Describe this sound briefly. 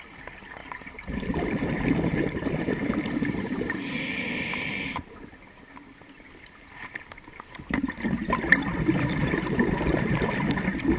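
A scuba diver breathing through a regulator underwater.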